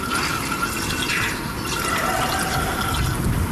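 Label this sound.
pouring liquid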